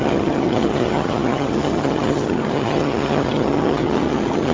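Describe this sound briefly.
Eight-car Semboku Rapid Railway 5000-series electric train running along a station platform, with a steady rumble of its wheels on the rails.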